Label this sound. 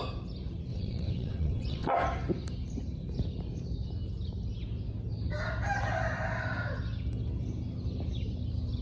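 bird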